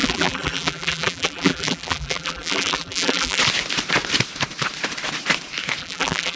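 Footsteps through brush on rocky, overgrown ground: an irregular stream of crunches, crackles and snaps as boots tread on dry vegetation and twigs and leaves rub past. A low steady hum underneath fades out about a second in.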